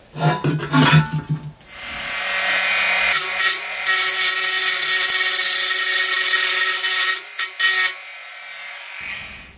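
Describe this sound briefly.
Pressed-steel toy truck body and plastic parts being handled, with scattered knocks, clicks and scraping.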